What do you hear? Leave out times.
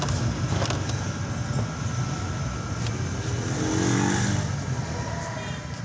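Homemade dust collector's electric blower motor running steadily, with air rushing through the hose into the plastic collection bag.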